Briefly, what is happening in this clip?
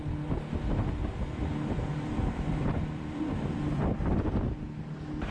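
Yamaha outboard engine driving a boat at speed, a steady hum under wind buffeting the microphone.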